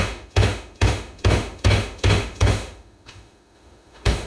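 Glass bottle pounding fresh ginger root on a plastic cutting board to smash it: sharp knocks about two a second, then a pause of over a second, then more knocks near the end.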